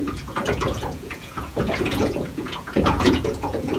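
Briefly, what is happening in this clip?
Small waves lapping and slapping against the hull of a small boat, with irregular knocks and splashes.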